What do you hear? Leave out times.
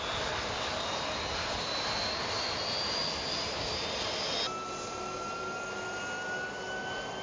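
MiG-29 fighters' twin Klimov RD-33 turbofan engines running up, with a steady jet rush under a high turbine whine that rises in pitch. Later, whines from more than one engine bend down and back up as the engines settle and the jets move off.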